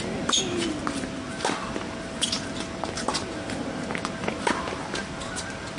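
Tennis rally on a hard court: a tennis ball struck by rackets and bouncing, heard as a series of sharp pops about a second apart, the loudest about half a second in and again about four and a half seconds in, with softer ticks between.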